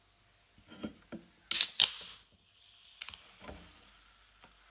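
Aluminium soda can opened by hand. A few light clicks at the ring-pull lead into a sharp crack and fizzing hiss as the tab breaks the seal, about two seconds in and the loudest sound. A few soft knocks of handling follow.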